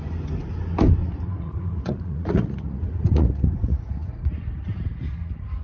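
A pickup truck's rear door being opened and handled: a sharp clunk about a second in, the loudest sound, then two more knocks about a second apart. A steady low hum runs underneath.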